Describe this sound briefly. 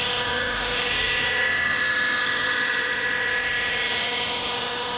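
Raptor 30 RC helicopter hovering and flying low: its small .30-class nitro glow engine and spinning rotors make a steady, high, many-toned whine at an even pitch.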